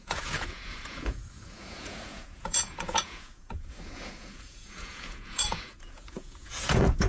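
Sharp metallic clinks and knocks of hand tools on a crank puller and scooter engine case as the crankshaft is drawn into the case: a few separate clinks, then a louder clatter near the end.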